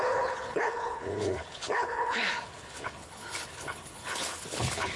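Dog barking a few short times, the loudest bark right at the start, the others within the next couple of seconds.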